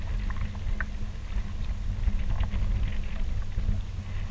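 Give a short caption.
Kayak on choppy water: water splashing and sloshing around the hull.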